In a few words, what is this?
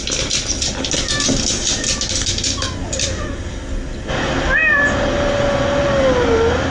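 cat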